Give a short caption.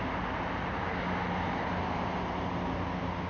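Steady background drone with a low hum that fades in and out, the kind of sound made by distant traffic or machinery.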